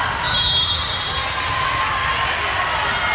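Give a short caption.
Volleyballs bouncing and being hit in a busy gym hall, over many players and spectators chattering and calling out.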